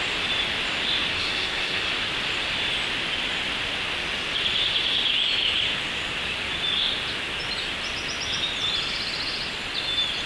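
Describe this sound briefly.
Small forest birds chirping and calling again and again over a steady hiss.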